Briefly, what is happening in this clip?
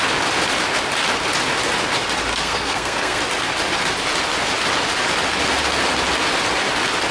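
Steady thunderstorm rain falling, an even, dense hiss of drops with a few sharper taps.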